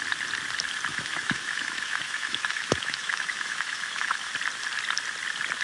Newmill Trout Fishery, Mouse Water, Lanark, UK - Waterway Ferrics Recording 002
Recorded in mono with an Aquarian Audio H2a hydrophone and a Sound Devices MixPre-3.